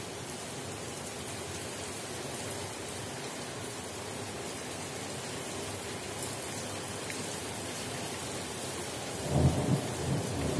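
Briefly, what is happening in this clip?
Heavy rain falling steadily in a torrential downpour.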